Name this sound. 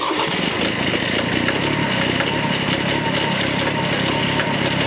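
tractor engine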